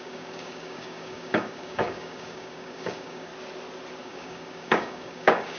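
Glass bowl knocking lightly against the countertop and hands as it is wiped around the rim with a paper towel: five short knocks, two about one and a half seconds in, a faint one in the middle, and two near the end, the last the loudest.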